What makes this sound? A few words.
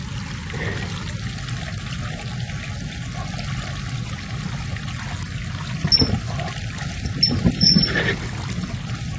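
bedding rustle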